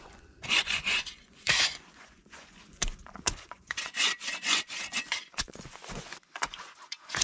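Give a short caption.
Hand saw cutting wet, frozen firewood in irregular groups of rasping strokes, with sharp cracks and rustling as branches are handled between cuts.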